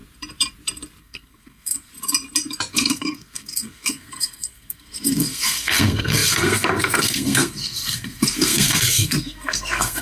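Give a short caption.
Welded steel bracket parts and an angle grinder being handled on a workbench: repeated metal clinks, knocks and scrapes.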